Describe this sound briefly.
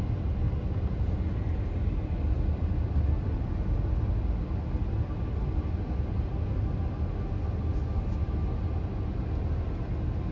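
Road noise inside a moving car's cabin.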